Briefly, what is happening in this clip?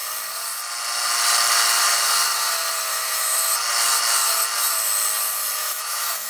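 Turning tool cutting the face of a spinning softwood blank on a wood lathe.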